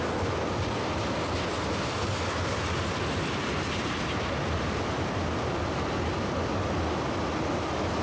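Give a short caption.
Norfolk Southern ethanol tank train's cars rolling past: a loud, steady rumble and clatter of steel wheels on the rails, with clickety-clack over the rail joints.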